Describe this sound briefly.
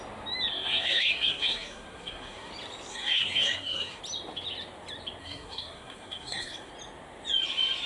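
Button quail calling: many short, high chirps and peeps in irregular clusters.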